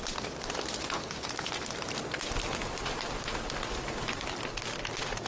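Small wood fire crackling, with scattered irregular snaps and pops and one sharper snap about two and a half seconds in.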